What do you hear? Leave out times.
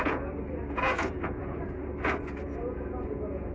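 Short clicks and taps from hands fitting wire leads onto capacitor terminals in a metal amplifier chassis.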